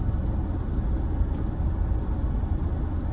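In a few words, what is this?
car interior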